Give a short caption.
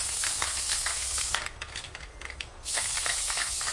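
Aerosol spray-paint can hissing, stop-start.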